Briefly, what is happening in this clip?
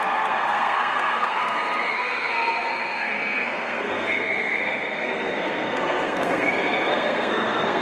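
Cheerleading squad shouting a rhythmic cheer in unison, the words coming in short repeated blocks.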